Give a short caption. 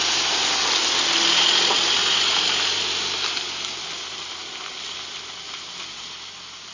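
Ford Ranger's 2.2 TDCi four-cylinder turbodiesel pickup driving past on a gravel dirt track, its tyres crunching over the stones.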